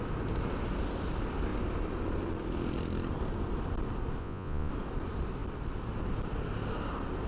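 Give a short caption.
Road travel noise: a steady rumble of vehicle and traffic noise while moving along the road.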